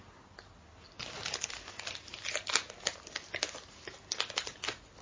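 A plastic candy bar wrapper being crinkled and folded by hand: a crackly rustle that starts about a second in and stops shortly before the end.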